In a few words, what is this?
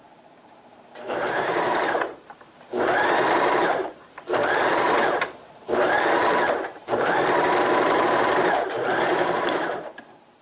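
sewing machine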